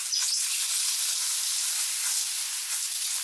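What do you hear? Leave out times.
Tropical forest ambience.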